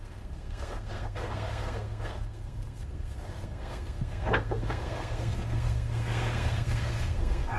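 Soft cloth rustling and handling as cotton pants are pulled onto a doll, over a low steady hum, with one brief sharp click about four and a half seconds in.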